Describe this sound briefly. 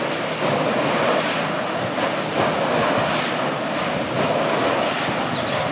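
Water splashing and rushing off a turning metal mill water wheel, a steady wash with gentle surges.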